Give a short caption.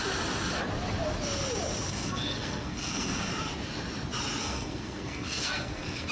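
A man breathing forcefully in a series of about six sharp, hissing breaths as he readies himself for a breaking strike on a stack of ice blocks.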